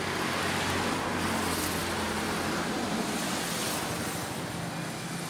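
Road traffic noise: a vehicle going by, its sound swelling and then slowly fading, over a steady low engine hum.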